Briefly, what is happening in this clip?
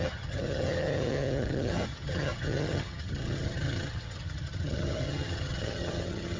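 Husqvarna enduro dirt bike engine revving up and down in short repeated bursts as it crawls over boulders, with clatter and knocks from the tyres and rocks.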